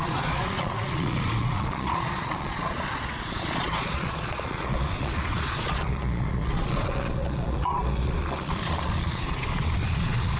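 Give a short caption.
Steel finishing trowel scraping and rubbing across freshly laid resin-bound stone aggregate.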